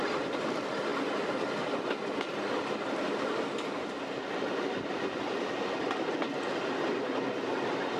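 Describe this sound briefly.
Coaches running along the track at speed: steady wheel-on-rail running noise with occasional clicks from the rail joints.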